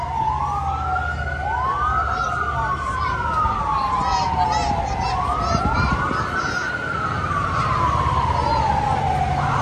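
Fire engine siren wailing over and over, each cycle rising quickly and then falling off slowly, about every two to three seconds, over the low rumble of the truck's engine.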